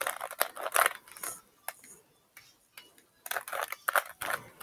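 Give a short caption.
Rubik's Cube being turned quickly by hand: dense runs of plastic clicking and clacking as the layers snap round. The turning comes in two long spurts.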